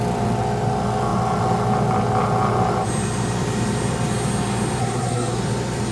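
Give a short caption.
Electric bench disc sander running with a steady hum while the edges of a kydex holster shell are sanded against the disc.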